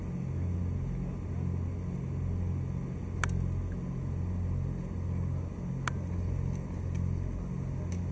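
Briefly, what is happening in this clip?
A motor running steadily with a low, evenly pulsing drone throughout, with a few sharp clicks over it.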